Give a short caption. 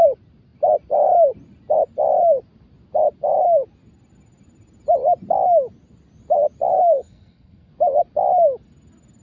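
Spotted dove cooing in short groups of two or three notes.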